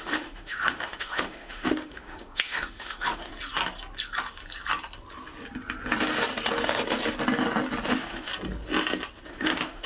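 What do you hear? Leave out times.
Close-up crunching of teeth biting and chewing big chunks of white frost ice: many crisp, irregular crunches in quick succession.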